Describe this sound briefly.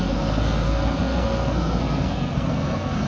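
Hyundai 220 crawler excavator's diesel engine running steadily under load as it digs soil and rock, with a few sharp knocks of the bucket and stones.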